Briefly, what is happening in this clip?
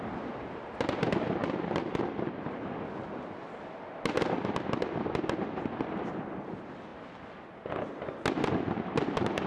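Consumer fireworks cake (a multi-shot battery) going off: dense crackling and popping shots.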